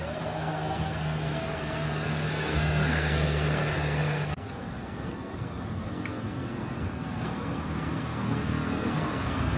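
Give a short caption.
Motor vehicle engines running in nearby street traffic.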